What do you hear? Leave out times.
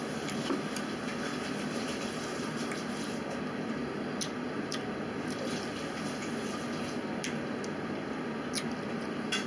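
Person eating grapes close to the microphone: scattered wet mouth clicks and smacks over a steady hiss.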